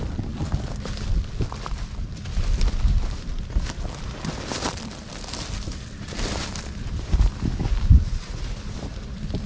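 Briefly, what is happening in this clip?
Footsteps pushing through dense, leafy kudzu undergrowth: irregular rustling and brushing of vines and leaves against legs, with soft thuds of steps on the ground.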